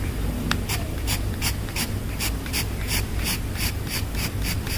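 Pencil scratching on paper in short, quick shading strokes, about three a second, faint.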